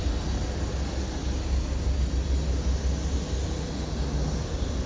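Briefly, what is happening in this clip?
Wind buffeting the phone's microphone: a steady low rumble that swells and eases, with an even hiss over it.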